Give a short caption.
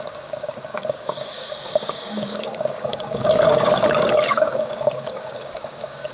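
Scuba regulator breathing underwater.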